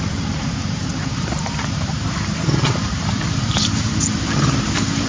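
Steady low hum of background noise, with a faint click and then one brief high squeak a little after three and a half seconds in.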